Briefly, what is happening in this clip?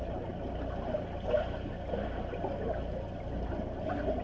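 Muffled underwater pool noise picked up by a camera on the pool bottom: the churning and sloshing of swimmers moving through the water, with a few short sharp knocks.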